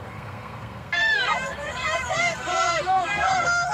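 Spectators yelling and cheering in high-pitched voices, starting suddenly about a second in over background crowd chatter.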